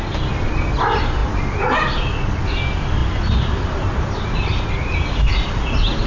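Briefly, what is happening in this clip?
Birds chirping and calling now and then over a steady low background rumble.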